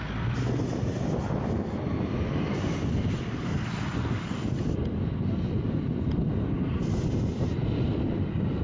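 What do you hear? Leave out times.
An SUV's engine running hard under load as it climbs a loose sand slope, wheels spinning and flinging sand.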